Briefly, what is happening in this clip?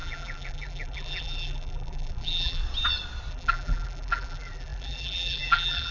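Wild turkey hen cutting: runs of short, sharp, irregular clucks, excited and nearly continuous.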